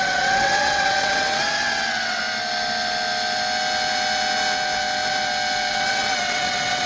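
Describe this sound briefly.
Airblade ZMR150 mini racing quadcopter's brushless motors and propellers whining, picked up by its onboard camera.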